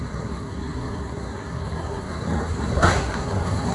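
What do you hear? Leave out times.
Caterpillar 323 excavator's diesel engine running steadily.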